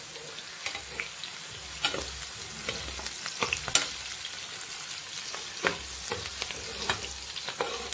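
Chopped onions sizzling in hot oil in a non-stick frying pan, stirred with a metal spoon that clicks and scrapes against the pan at irregular moments over a steady hiss.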